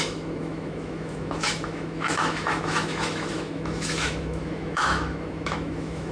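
A spoon stirring a thick spice-and-yogurt paste in a bowl: scattered scrapes and light taps of the spoon against the bowl, with one sharper knock a little past the middle.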